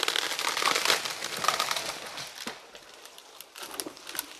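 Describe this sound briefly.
A chainsaw-felled tree cracking and snapping at the hinge as it tips.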